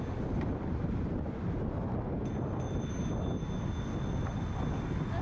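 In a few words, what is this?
bicycle riding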